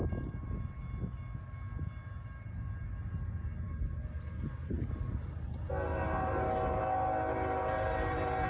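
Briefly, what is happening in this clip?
CSX diesel locomotive horn blowing for a grade crossing, over the steady low rumble of the passing train.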